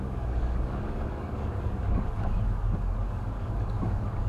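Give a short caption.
Car driving slowly along a city street, heard from inside the cabin: a steady low rumble of engine and tyres, with a few light knocks and rattles scattered through it.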